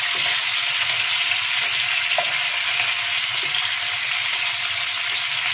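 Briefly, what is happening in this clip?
Stingray pieces frying in oil in a wok.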